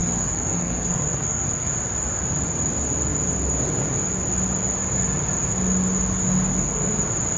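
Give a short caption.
Night chorus of crickets: a steady high-pitched trill that does not let up, over a low, uneven rumble.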